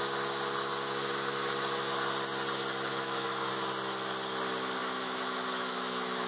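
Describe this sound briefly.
Small 50cc youth ATV engine held at high revs during a stationary burnout, its chained-down rear tires spinning on a wet, lubed surface. The engine pitch sags slowly.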